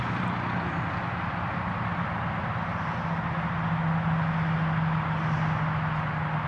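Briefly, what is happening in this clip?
Steady outdoor background noise with a low hum.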